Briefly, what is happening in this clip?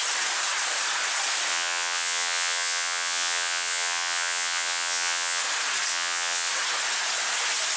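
Water dripping and trickling into pooled water, a steady rain-like hiss.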